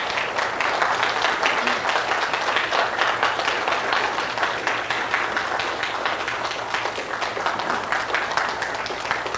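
Audience applauding: many hands clapping in a dense patter that fades out about a second before the end.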